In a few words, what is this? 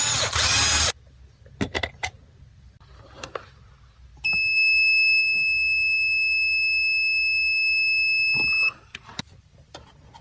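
cordless drill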